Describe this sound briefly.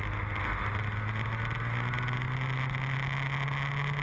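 Onboard sound of a go-kart's two-stroke engine at racing revs, its pitch rising and falling as it accelerates and brakes.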